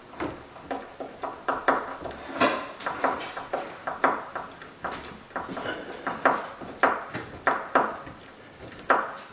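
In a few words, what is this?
knocks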